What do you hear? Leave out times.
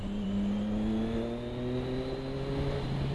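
Triumph Street Triple 675R's inline three-cylinder engine through an Akrapovic exhaust, heard from the rider's seat with wind noise.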